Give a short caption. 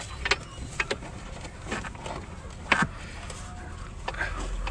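Scattered light clicks and clacks, about seven in all, as hands handle a line fitting and a white plastic part at the edge of a van's AC condenser.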